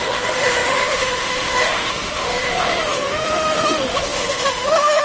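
Electric Mono 1 racing model boats running flat out, a high motor whine that wavers up and down in pitch over a steady hiss of spray.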